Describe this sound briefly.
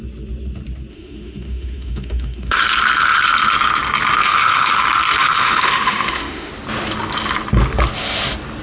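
Typing on a computer keyboard: quick key clicks in several separate stretches.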